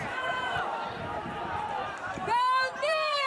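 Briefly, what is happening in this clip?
Several people close by talking and calling out over one another.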